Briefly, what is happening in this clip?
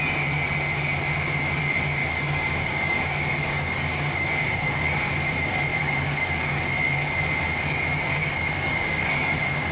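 Supercharged 540 cubic inch big-block Chevy V8 running steadily at a low, even speed on the engine dyno after a full-power pull.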